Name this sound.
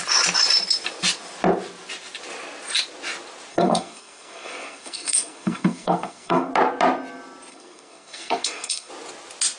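drill chuck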